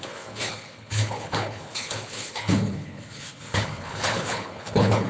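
Irregular knocks and clatter, a few each second, with the loudest knock about four and a half seconds in.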